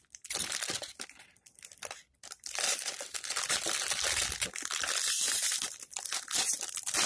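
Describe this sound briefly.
Foil wrapper of a trading-card pack crinkling in irregular bursts as it is handled and opened.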